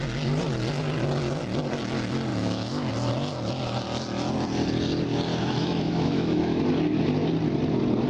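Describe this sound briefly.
Racing powerboat engines running hard, a loud continuous drone.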